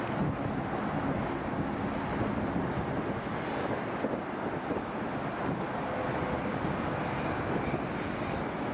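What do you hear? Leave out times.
Four GEnx-2B turbofans of a Boeing 747-8F freighter in reverse thrust during its landing rollout: a steady, even rush of jet engine noise.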